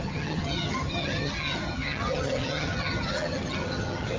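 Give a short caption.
Many children's voices calling and chattering over one another, high-pitched and overlapping.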